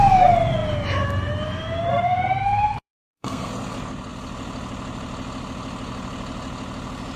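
A fire engine's siren wails, its pitch falling and then slowly climbing again as the truck moves off. It cuts off suddenly, and a quieter steady hum follows: the parked fire engines running.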